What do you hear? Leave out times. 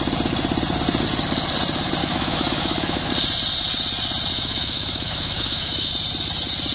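Homemade table circular saw ripping a wooden plank lengthwise: the blade whines steadily in the cut over the low drone of its drive.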